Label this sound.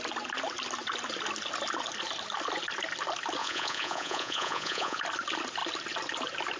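running water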